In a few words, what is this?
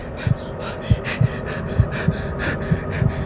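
breathing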